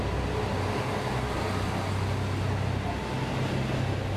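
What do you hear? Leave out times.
KiHa 183-1000 diesel railcar train pulling out and rolling past along the platform, its diesel engines running with a steady low rumble under wheel and rail noise.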